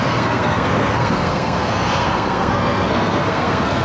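Steady road noise of a car driving along a city street: an even rumble of tyres and engine with no sharp events.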